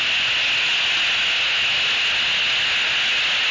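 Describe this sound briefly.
Steady rain falling: a constant, even hiss.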